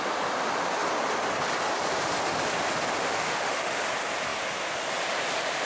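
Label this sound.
surf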